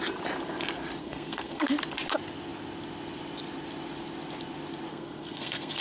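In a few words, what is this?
chip bag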